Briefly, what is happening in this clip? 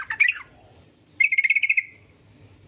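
Yellow-vented bulbul singing.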